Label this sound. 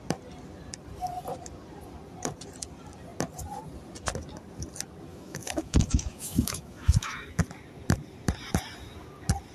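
clicks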